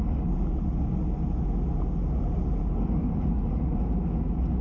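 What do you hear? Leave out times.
Loud, steady wind noise on the microphone of a camera riding on a moving road bicycle.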